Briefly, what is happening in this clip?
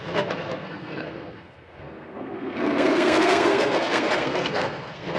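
EF-18 Hornet jet running its twin turbofans on the runway at takeoff power.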